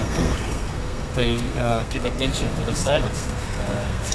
Ship horns of Tallinn harbor
short clip of ship horns
Tallinn, Estonia, 6 July 2011